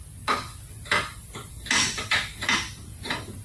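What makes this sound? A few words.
sheet metal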